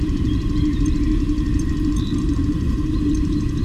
small gulf, mariborski otok, river drava - glass bowls